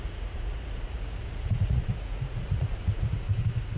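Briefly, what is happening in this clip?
Computer keyboard being typed on, faint.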